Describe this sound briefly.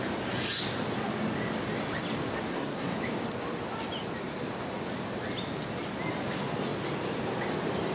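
Outdoor ambience: a steady high insect drone over a low background hum.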